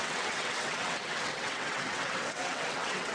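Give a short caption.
Audience clapping steadily, a dense round of applause with no break.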